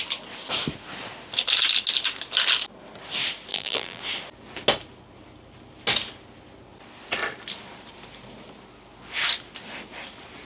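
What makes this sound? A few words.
parchment paper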